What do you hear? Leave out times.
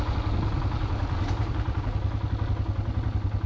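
Motorcycle engine idling steadily, with an even, rapid pulsing beat and no revving.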